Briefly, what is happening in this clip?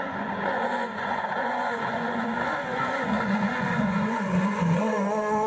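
Rally car engine running hard along the stage, its note rising and falling with throttle changes.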